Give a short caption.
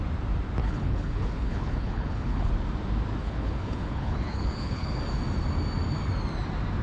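City street traffic: cars driving along a multi-lane road, a steady low rumble.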